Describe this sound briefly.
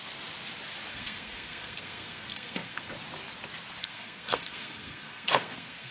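Chef's knife slicing fresh ginger root on a plastic cutting board: scattered knocks of the blade hitting the board.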